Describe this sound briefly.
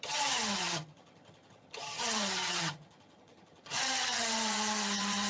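Mondial 21V cordless drill/driver, set to its impact (hammer) function, run into a wooden block in five bursts, each starting with a rising motor whine.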